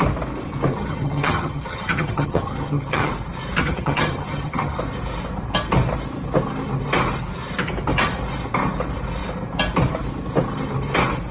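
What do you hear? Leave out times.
Motor-driven platen letterpress running.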